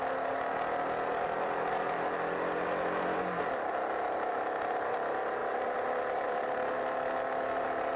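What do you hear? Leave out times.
Open-wheel race car's engine running hard on track, heard from a camera mounted on the car's side over a steady rush of wind and road noise. Its pitch climbs slowly and steadily.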